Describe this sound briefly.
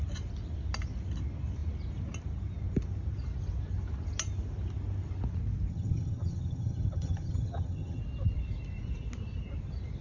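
Metal spoons clinking and scraping on ceramic plates in scattered taps as rice and grilled fish are eaten, over a low steady rumble. A chicken clucks now and then.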